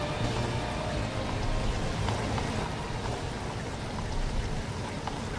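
Steady rain falling, an even hiss with scattered drops pattering.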